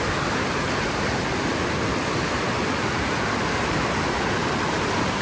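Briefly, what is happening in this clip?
Fast whitewater creek rushing through a rocky canyon.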